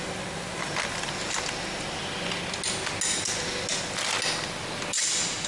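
Irregular sharp metallic clicks and clinks of a hand wrench and bolts as four mounting bolts are fitted and tightened on a utility vehicle's rear drivetrain. The loudest clinks come about three to five seconds in.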